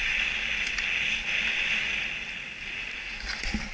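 Steady rushing hiss of skiing fast downhill, skis sliding over groomed snow with wind on the helmet camera, then two sharp knocks close together about three and a half seconds in.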